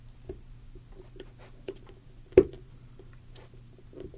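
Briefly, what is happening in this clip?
Small, scattered clicks and scrapes of an iPod Mini's casing being picked and pried at by hand.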